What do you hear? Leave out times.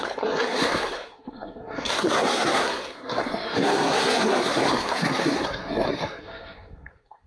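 Water splashing and sloshing as someone wades and stamps through a shallow, stony stream to drive fish into a hand net.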